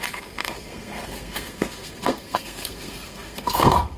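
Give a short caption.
A 3D-printed tri-spinner fidget spinner with a 608 ball bearing spinning on a wooden tabletop.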